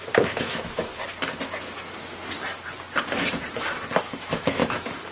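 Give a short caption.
A dog taking treats from a hand and shifting its feet on a metal pet bowl and soft balls.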